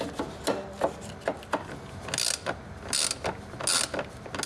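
Ratchet wrench on a socket extension driving in the mounting screws of a new blower motor resistor. It makes a few sharp clicks, then four short ratcheting buzzes about three-quarters of a second apart.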